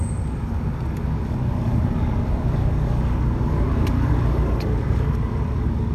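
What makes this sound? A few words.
engine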